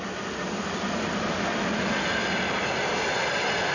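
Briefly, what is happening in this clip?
Two train horn blasts.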